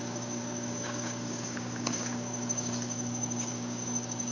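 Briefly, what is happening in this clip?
An insect trilling, one steady high-pitched note without a break, over a low steady hum, with a few faint clicks.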